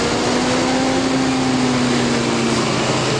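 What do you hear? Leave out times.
Diesel engines of a line of large modern tractors running as the tractors drive past one after another, a steady loud engine sound with the engine notes rising and falling as each one passes.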